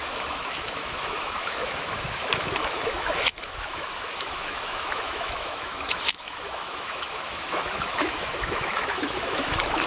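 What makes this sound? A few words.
river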